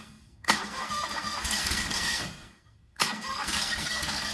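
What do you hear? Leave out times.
Starter cranking the John Deere 425's Kawasaki V-twin engine in three attempts with short pauses between them, the engine not settling into a run. It is a cold start on a carburettor that needs adjusting, with a battery the owner calls toast.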